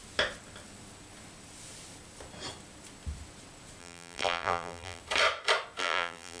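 Kitchen knife cutting through a layered honey cake, its blade knocking and scraping on the glass cutting board beneath: one sharp click about half a second in, then a quick run of five or six rasping scrapes in the second half.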